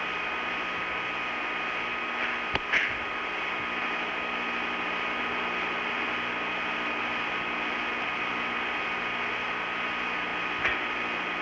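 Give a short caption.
Steady hum and hiss with a few steady tones in it, broken by about five brief faint clicks.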